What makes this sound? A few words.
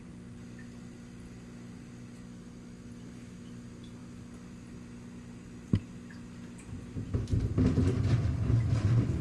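hum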